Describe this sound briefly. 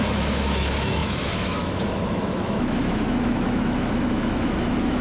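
Heavy railway track-maintenance machine (ballast tamping and track stabilising) running.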